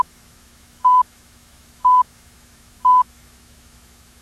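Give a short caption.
Countdown leader beeps.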